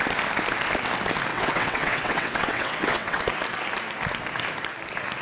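Audience applauding: many people clapping together, thinning out near the end.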